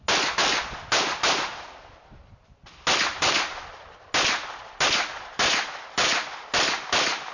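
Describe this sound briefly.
Pistol shots fired in rapid strings, mostly as quick pairs (double taps on each target), by a competitor shooting an IPSC stage.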